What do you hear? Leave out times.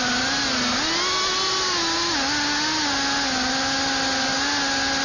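FPV quadcopter's brushless motors whining, heard through the onboard camera, their pitch wavering up and down constantly as the quad's unstable PID tune makes it hunt.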